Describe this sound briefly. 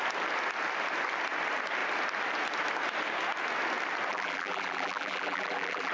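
Large concert audience applauding, a dense, even clapping that holds steady throughout.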